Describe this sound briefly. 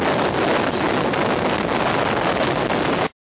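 Loud, steady rush of wind buffeting the phone's microphone over the running noise of a moving passenger train, heard from its open doorway.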